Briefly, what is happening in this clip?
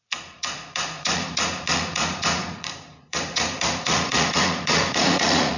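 Rapid, evenly spaced hammer taps ringing on a steel rivet, peening over the rivets that fix the handle to a scraper blade held in a vise.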